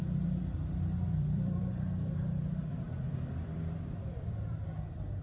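Steady low background rumble with a slowly shifting low hum, and two faint small clicks near the end.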